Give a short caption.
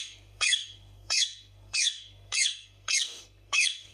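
Indian ringneck parakeet calling over and over.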